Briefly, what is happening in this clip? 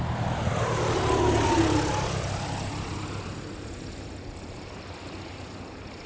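Cessna 120 light propeller airplane passing close by.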